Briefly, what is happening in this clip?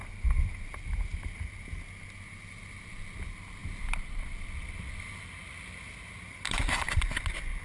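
Motorcycle engine idling with a steady low rumble.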